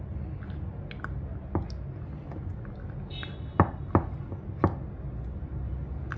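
Wooden chopsticks stirring lemon, ginger and cloves in honey in a glass jar, clicking against the glass now and then, with a few louder clicks around three and a half to four and a half seconds in.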